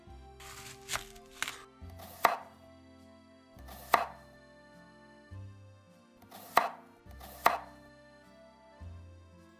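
Miniature knife cutting a tiny potato on a wooden cutting board. The blade knocks sharply on the wood about six times at uneven intervals, with a short scraping cut around the first two knocks.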